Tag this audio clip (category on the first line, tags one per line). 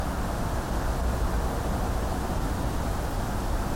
Soundscapes > Nature
alice-holt-forest
meadow
natural-soundscape
raspberry-pi